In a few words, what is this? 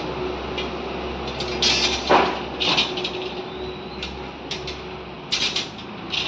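rebar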